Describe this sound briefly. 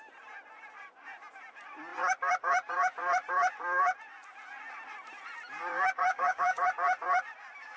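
A large flock of geese honking overhead in a dense, continuous chorus.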